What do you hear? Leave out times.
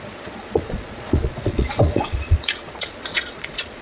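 Small dog eating from a metal camping cup: irregular chewing and crunching, a quick run of short clicks and smacks.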